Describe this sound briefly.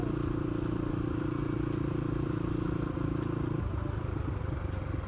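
Motorcycle engine running steadily on the move.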